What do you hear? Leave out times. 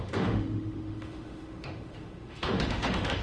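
Floor jack and jack stands being worked to raise a truck's front end.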